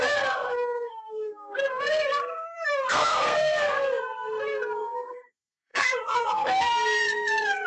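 Siberian husky howling: a string of long howls that waver up and down in pitch, breaking off briefly about five and a half seconds in before starting again.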